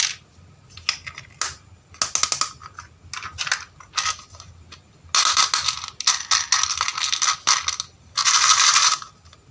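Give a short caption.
Small plastic toys being handled over a plastic tray: irregular clicking and clattering of plastic on plastic.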